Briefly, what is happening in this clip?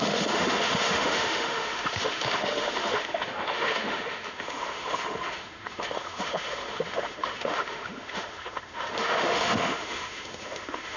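Water sloshing and splashing as dogs swim through a pond, with a dog's voice heard at times.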